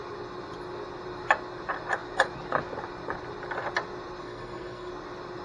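About ten light metallic clicks and clinks in a little over two seconds, starting about a second in, from hands working the drill chuck and small tooling on a vertical milling machine spindle. A faint steady hum runs underneath.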